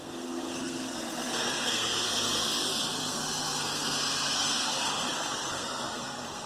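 A car driving past on a rain-soaked road, its tyres hissing through the water; the hiss swells up about half a second in and fades near the end, over a steady hiss of rain.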